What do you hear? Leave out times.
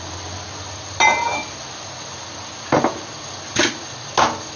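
Eggs being cracked against a glass bowl.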